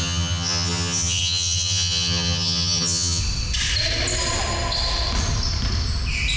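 Basketball game on a sports-hall court: sneakers squeak in short high-pitched squeals again and again as players cut and stop, and the ball bounces on the floor, over a steady low rumble.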